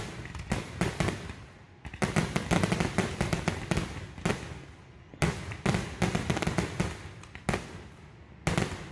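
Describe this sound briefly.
Professional aerial fireworks display.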